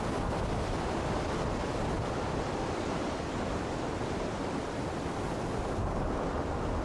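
Wind and open sea: a steady, even rushing noise with no tone or rhythm in it.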